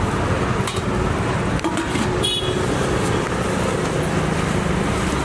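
Road traffic running steadily past, a continuous engine rumble, with a few short sharp clicks and a brief high-pitched toot about halfway through.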